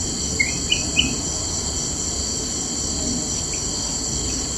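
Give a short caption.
A steady, high-pitched chorus of insects trilling without a break.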